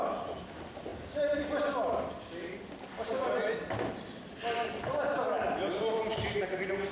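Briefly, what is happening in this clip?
Several men's voices chattering and calling out over one another, with a couple of short knocks.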